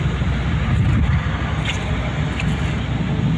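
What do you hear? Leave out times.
Sumitomo SH350 hydraulic excavator's diesel engine running steadily.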